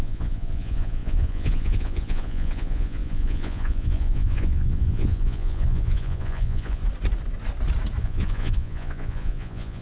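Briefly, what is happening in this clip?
Bicycle ridden over a rough dirt road, heard from a camera mounted on the bike.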